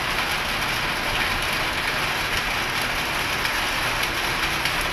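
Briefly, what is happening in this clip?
Steady, even hiss of background noise with a few faint clicks.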